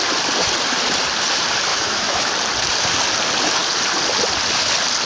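Steady rush of floodwater flowing across a road from an overflowing lagoon.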